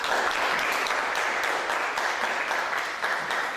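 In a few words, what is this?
applause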